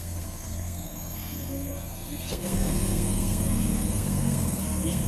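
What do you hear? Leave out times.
A machine hums steadily.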